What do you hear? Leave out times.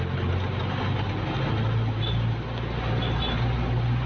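Jeepney's diesel engine running, heard from on board, its low drone shifting in pitch a few times as the speed changes.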